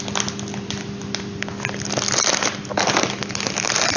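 Incense packets being handled: the wrapping crinkles and crackles, denser and louder from about halfway through, over a faint steady hum.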